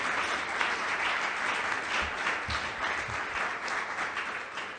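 Audience applauding, a dense run of many hands clapping that eases off slightly near the end.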